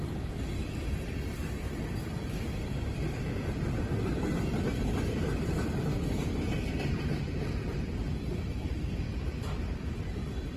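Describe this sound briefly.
Freight cars of a long mixed manifest train rolling past: a steady, low-pitched noise of steel wheels running on the rails.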